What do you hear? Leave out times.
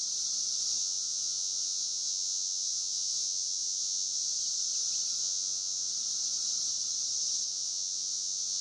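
Periodical cicadas chorusing in the trees: a loud, unbroken, high-pitched drone, nearing lawn mower volume, with a fainter, lower steady tone beneath it.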